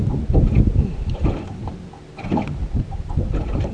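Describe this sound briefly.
Wind buffeting the microphone over small waves slapping and lapping against the hull of a flat-bottomed jon boat, in irregular splashes and knocks.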